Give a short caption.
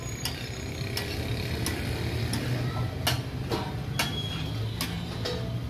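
Two metal spatulas clattering on a large flat iron griddle (tawa) as brain masala is chopped and turned: the 'taka tak' rhythm of sharp, irregular metal strikes, in quick runs with short pauses between, over a steady low hum.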